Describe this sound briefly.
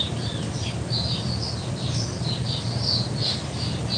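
Cockatiel chirping softly.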